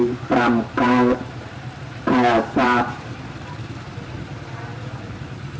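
A monk's amplified voice intoning short phrases at a nearly level pitch, in a chant-like delivery, in the first three seconds. A steady low hum runs underneath throughout and is all that remains for the last three seconds.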